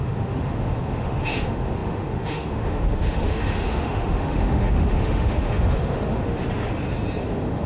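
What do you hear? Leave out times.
Freight train of double-stack container well cars rolling past: a steady rumble of wheels on rail.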